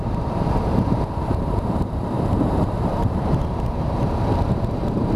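Motorcycle cruising at a steady speed: engine and road noise mixed with wind rushing over the microphone.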